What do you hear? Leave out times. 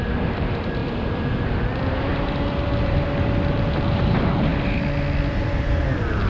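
Propeller motor of a camera-carrying RC model aircraft running in flight.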